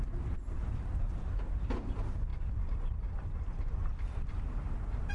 ostrava, lunapark IV, day after
Česko, European Union